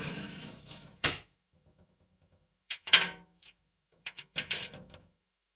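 Glass vitrine door shutting: a scraping slide that ends in a sharp knock, then a louder knock with a short glassy ring a couple of seconds later and a few small clinks and clicks of the door settling.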